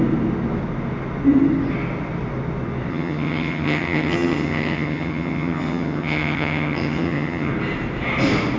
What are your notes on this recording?
Inside the Juli Stoschek Collection building at the basement floor in a corridor with video works during the exhibition - number six: flaming creatures. The sound of six different performance videos presented parallel on screens in a narrow, dark corridor. This recording is part of the exhibition project - sonic states, soundmap nrw - sonic states, social ambiences, art places and topographic field recordings